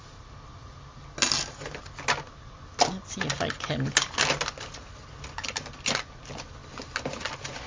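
Plastic markers and pens clattering and clicking against each other and the desk as they are rummaged through and picked out, a rapid irregular run of sharp clicks starting about one and a half seconds in.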